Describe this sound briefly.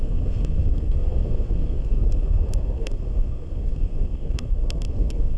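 Wind rushing over the camera's microphone on a tandem paraglider in flight: a loud, steady low rumble, with scattered faint clicks throughout.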